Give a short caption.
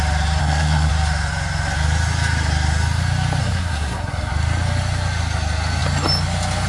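Jeep rock crawler's engine running steadily at low revs as it creeps down over boulders, with a few sharp knocks of the vehicle on rock.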